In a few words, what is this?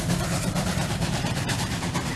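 steam train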